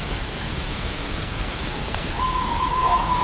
Sound effects > Animals
20250907 01h05 Gergueil D104 Forest - Distant Owl
Hardware : DJI Mic 3 TX. Onboard recorder "Original" / raw mode. With the stock wind-cover. Dangling from a piece of string up some branches. Weather : Processing : Trimmed and normalised in Audacity.
night, field-recording, country-side, Dji-Mic3, September, dji